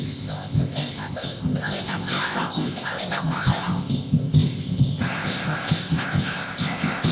鹿港天后宮, 彰化縣 - In the square
In the square of the temple, True and false firecrackers sound
Lukang Township, Changhua County, Taiwan, 15 February 2017